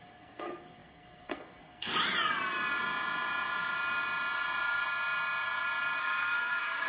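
The DJI Phantom 2's four brushless motors, with no propellers fitted, start about one and a half seconds in. A brief falling whine settles into a steady, high, multi-toned whine as the motors run at idle.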